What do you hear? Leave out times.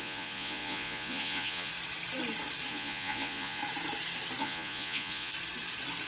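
Bathroom sink tap running steadily into the basin while hands are washed under it.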